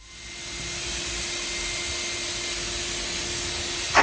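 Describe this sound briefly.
Tornado ACS vacuum blasting machine blasting granules against granite through its blast head to strip spray-paint graffiti: a steady rushing hiss with a high whistle over a low hum.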